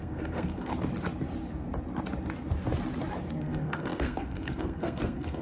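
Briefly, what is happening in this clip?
A damp cardboard box being opened by hand: packing tape tearing and cardboard flaps rustling and crinkling, with scattered sharp clicks and taps.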